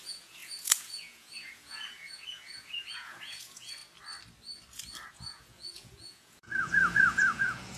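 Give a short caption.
Birds chirping and calling.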